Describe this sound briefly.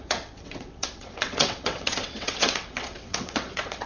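A plastic pouch of flaxseed handled and crinkling loudly.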